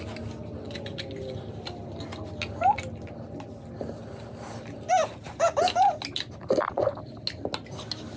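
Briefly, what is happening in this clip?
Large plastic Mega Bloks building blocks clicking and clacking as toddlers handle them and press them together: scattered, irregular light clicks with gaps between.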